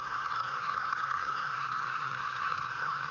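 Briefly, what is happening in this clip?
Motorcycle engine running steadily while riding, a low engine note under a steady whine, the engine note shifting slightly a few times.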